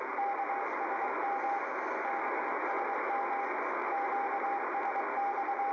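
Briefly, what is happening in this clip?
Morse code marker from the KSM maritime coast station, heard through a shortwave communications receiver in CW mode. A single steady-pitched beep is keyed on and off in dots and dashes over loud, steady band hiss.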